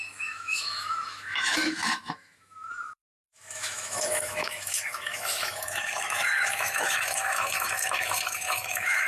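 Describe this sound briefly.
Starchy cooking water pouring out of an aluminium pot of boiled rice as the lid is held against the rim to drain it, with metal pot-and-lid clinks.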